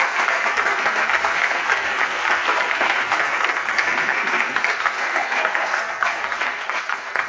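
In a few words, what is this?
applause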